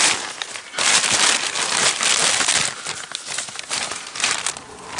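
Thin plastic bag crinkling and rustling as it is pulled open and handled, in irregular bursts that are loudest in the first three seconds.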